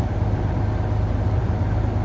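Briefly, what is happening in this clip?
Steady low hum of a 1975 AM General city bus, heard from inside the cabin.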